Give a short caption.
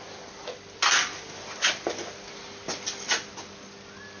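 Electric arc welding.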